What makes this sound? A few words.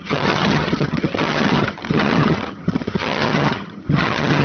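footsteps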